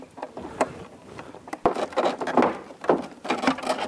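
Irregular clicks, knocks and rubbing of hands and a tool working the plastic speedometer display housing loose from a motorcycle dash, the sharpest knocks a little past halfway and near the end.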